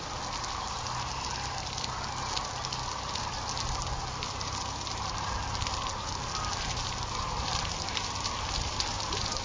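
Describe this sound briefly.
Steady rain, a dense patter of small drops over an even hiss.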